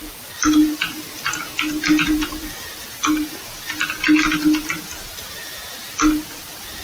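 Typing on a computer keyboard: faint, irregular key clicks in short runs, ending with a single click about five and a half seconds in.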